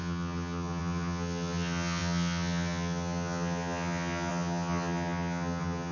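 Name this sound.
road traffic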